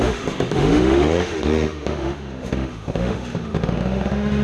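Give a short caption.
Trials motorcycle engine working through a rocky section.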